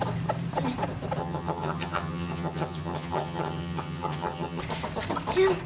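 Latch and wire-mesh door of a small wooden rooster cage clicking and rattling as it is worked open, with roosters clucking now and then and a low steady hum beneath.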